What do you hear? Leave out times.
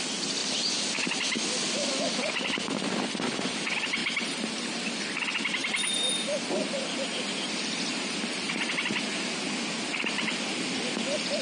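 Outdoor animal calls.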